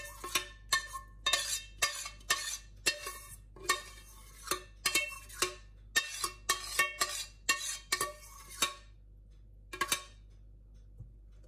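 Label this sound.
spoon and pot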